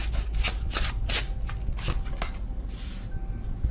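A deck of tarot cards being shuffled: a quick run of card clicks and flutters for the first two and a half seconds or so, then only faint handling.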